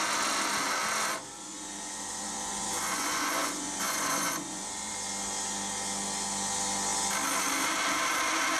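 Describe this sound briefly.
Small handheld electric power tool running, its motor whine rising as it spins up.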